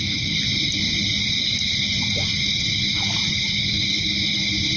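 Steady nighttime chorus of insects, a continuous shrill drone, over low even background noise; a single faint click a little under two seconds in.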